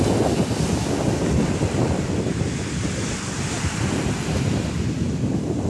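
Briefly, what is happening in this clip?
Small waves breaking and washing up a sandy beach, with wind buffeting the microphone in a low rumble.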